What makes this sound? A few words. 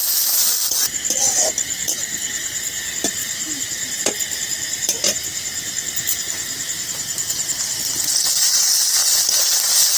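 frying onions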